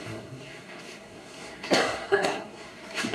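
A person coughing about halfway through, two short bursts close together, over the soft rustle of thin Bible pages being turned.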